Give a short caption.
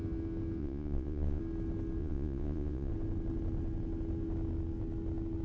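Boeing 737-800's CFM56-7B turbofan engines at takeoff thrust, heard from inside the cabin over the wing: a loud, steady roar with a constant droning hum and deep rumble as the jet rolls, rotates and lifts off.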